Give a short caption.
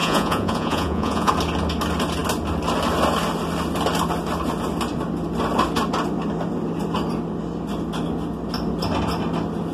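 A spoon stirring a pot of mushroom soup and peas and carrots on the stove.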